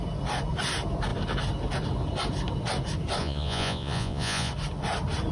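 Pen nib scratching on sketchbook paper as lines are drawn: about a dozen short, faint strokes at an uneven pace.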